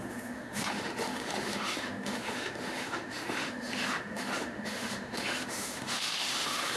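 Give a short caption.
A metal spoon stirs and scrapes a wet cornmeal batter in a plastic mixing bowl, with irregular clicks and soft scrapes as it knocks against the bowl.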